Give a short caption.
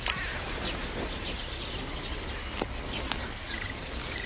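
Birds chirping and singing over a steady low rumble, with a couple of faint clicks.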